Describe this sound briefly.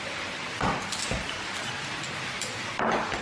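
Rolling pin and hands working graham cracker dough on a silicone mat over a stone counter: irregular knocks and taps.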